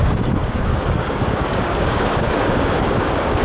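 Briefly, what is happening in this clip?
Shallow stony river rushing over a small rapid, a steady wash of water.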